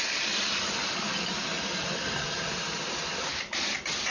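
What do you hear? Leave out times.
Garden hose spray nozzle jetting water into an open patio floor drain to flush it out.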